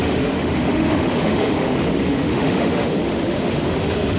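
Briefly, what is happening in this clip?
Freight train passing: steady rumble of steel wheels on the rails as covered hoppers, tank cars and steel-coil cars roll by.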